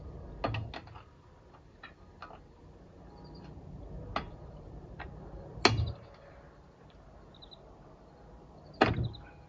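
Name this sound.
metal tools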